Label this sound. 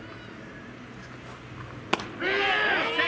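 baseball bat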